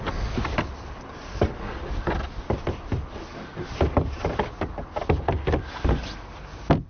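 Repeated knocks, taps and clunks of a Volkswagen ID.4's removable cargo cover being fitted back into the luggage compartment, with a sharper clunk about seven seconds in.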